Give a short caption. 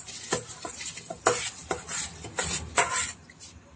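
Soaked rice being tipped from a bowl into a pot of hot chicken stock.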